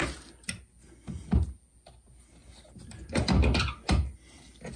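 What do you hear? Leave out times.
Underpinning machine clamping and driving V-nails into a glued pine corner joint of a strainer back, giving a series of sharp knocks in bunches, with the wood pieces being knocked and shifted into place between them.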